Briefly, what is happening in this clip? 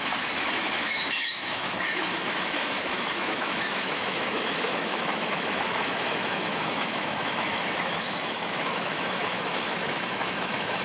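Norfolk Southern mixed freight train's boxcars and covered hopper cars rolling past at a steady pace. The steel wheels on the rail make a loud, continuous running noise.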